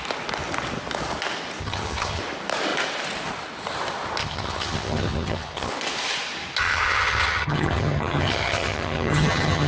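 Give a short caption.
Ice skate blades scraping and carving on rink ice, with sharp knocks of a hockey stick on the puck and pucks striking.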